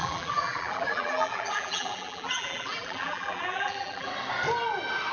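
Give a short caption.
Volleyball rally in a gymnasium: sharp ball hits and shoe squeaks on the court floor over crowd voices, echoing in the large hall.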